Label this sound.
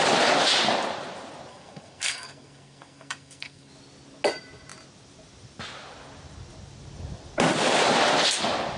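rifle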